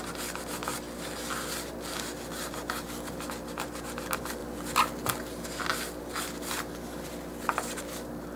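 A wad of paper towel rubbing and rustling over the Mod Podge-sealed surface of a small miniature toolbox, burnishing in oil paint, with a few light crinkles and taps. The sound is faint, over a steady low hum.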